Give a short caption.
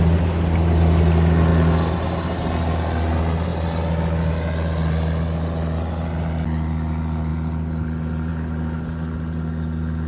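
Kubota 93 combine harvester's diesel engine running steadily under load while it cuts rice, with the rushing clatter of its cutting and threshing gear.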